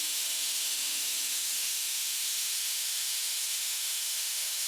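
A 2x60 Northridge belt grinder running with a steady hiss from the belt, its motor hum dropping in pitch about one and a half seconds in as the variable-speed drive knob is turned down and the grinder slows.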